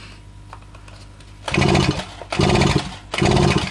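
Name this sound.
chainsaw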